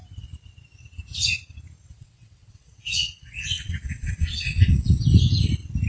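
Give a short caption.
Small birds calling in the open.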